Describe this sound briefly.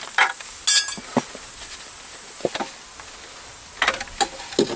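Hand ratchet wrench clicking as the half-axle retainer bolts are undone.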